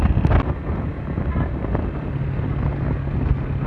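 Road noise from a moving vehicle with wind buffeting the microphone, loudest in the first half second, and a steady low engine hum coming in about two seconds in.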